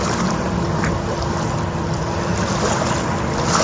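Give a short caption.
Harbour ferry engine running as the ferry goes past at a distance.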